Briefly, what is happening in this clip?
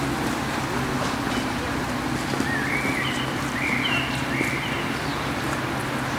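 Steady low machine hum, like an idling engine or a ventilation unit.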